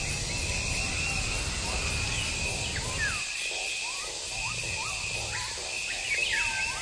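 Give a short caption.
Outdoor garden ambience: many birds chirping and calling, over a steady, pulsing insect drone.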